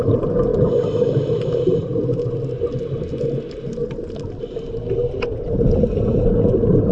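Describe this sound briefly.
Underwater sound of a diver's breathing.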